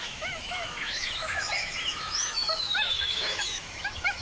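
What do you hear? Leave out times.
Many birds calling at once: a dense chorus of overlapping chirps, trills and short whistles throughout, with no one call standing out for long.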